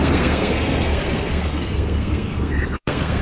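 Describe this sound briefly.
Outdoor nature ambience.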